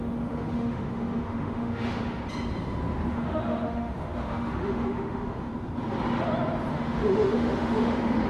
Soundscape in the courtyard in front of the museum.
Vienna, Austria, 18 October, ~15:00